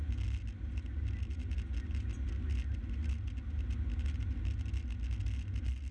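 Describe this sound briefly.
Fire engine's diesel engine and road noise while driving at highway speed: a loud, steady low rumble with a constant light rattle over it.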